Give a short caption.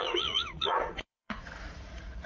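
Dog barking and howling.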